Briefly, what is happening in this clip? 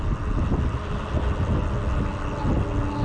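Riding noise from a RadRunner e-bike.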